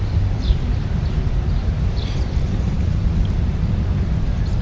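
A few short, high bird chirps over a low, steady rumble of wind.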